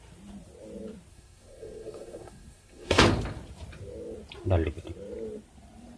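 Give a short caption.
Domestic pigeons cooing over and over, a low rolling call. A sharp knock.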